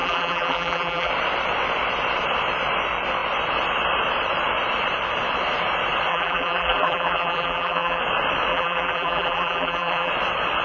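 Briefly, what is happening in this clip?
Powerline noise received by a Kenwood TS-480 HF transceiver in AM mode on the 20-metre band (14.225 MHz).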